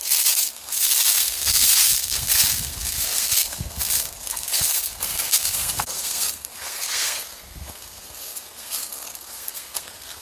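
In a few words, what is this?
footsteps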